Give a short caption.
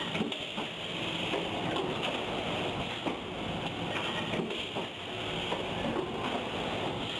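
Brown SR 2525 industrial machine running on a factory floor: a loud, steady mechanical din with frequent clanks and knocks over it.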